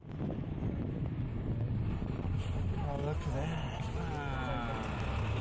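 Bus engine and road noise heard from inside the cabin: a steady low rumble that starts abruptly a moment in.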